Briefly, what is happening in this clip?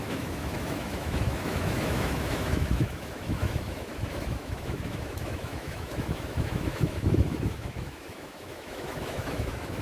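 Typhoon wind and heavy rain: a loud, steady rushing noise that swells with the gusts.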